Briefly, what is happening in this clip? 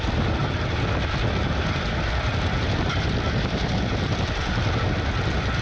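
Homemade motorized rail car running at speed on narrow-gauge track: loud, steady engine and running noise.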